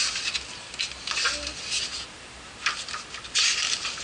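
Pages of a thin picture book being turned by hand: several short papery rustles and flips, with a few light clicks of paper on the desk.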